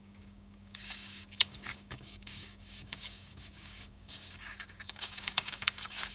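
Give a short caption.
A sheet of origami paper being folded corner to corner and creased along its diagonals: rustling and sliding of the paper against the table and hands, in irregular stretches with a few short sharp crackles as folds are pressed flat and the sheet is opened out.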